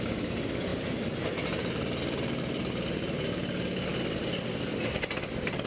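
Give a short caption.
Rental go-kart engine running close to an on-board camera as the kart leaves the pit line and drives round the track, with other karts' engines mixed in; the loudness stays steady throughout.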